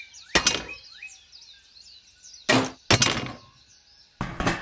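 Five sharp knocks and clinks of hard objects striking, spaced irregularly, the loudest near the middle and end. Faint bird chirping runs behind them.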